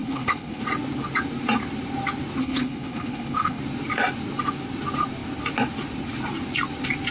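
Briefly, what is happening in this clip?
Close-miked wet chewing and mouth smacking of spicy fried noodles and chewy imitation octopus strips. Many short sharp clicks and wet smacks are scattered irregularly throughout.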